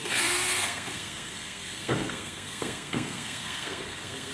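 Cordless drill-driver spins briefly about half a second in, backing out the pistol grip screw of an airsoft rifle. A few sharp plastic clicks and knocks follow as the grip is worked loose by hand, over a steady background hiss.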